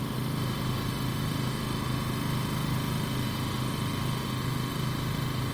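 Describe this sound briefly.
An engine idling steadily.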